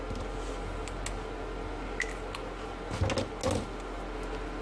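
Pen on sketchbook paper during lettering: a few soft scratches and light taps, with a brief cluster about three and a half seconds in, over a steady low hum.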